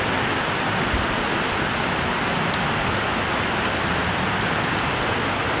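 Steady, even background hiss with no distinct sound events, apart from one faint tick about two and a half seconds in.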